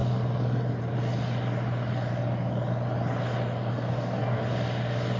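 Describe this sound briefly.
Allis-Chalmers 4W-305 four-wheel-drive tractor's diesel engine pulling a disk harrow under steady load, a deep even drone that grows louder as the tractor comes closer.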